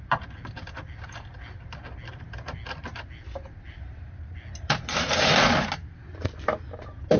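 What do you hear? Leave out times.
Small metal clinks and clicks of a wrench working the terminal nut and cable lugs on a lithium battery post, scattered and irregular.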